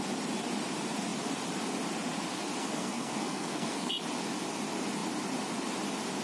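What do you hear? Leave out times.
Water pouring out through the open sluice gates of a lake dam: a steady, loud rush of falling water.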